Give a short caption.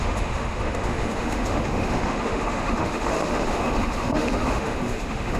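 Mountain bike rolling downhill on a loose gravel dirt road: tyres crunching over stones and the bike rattling, with wind rushing over the camera microphone.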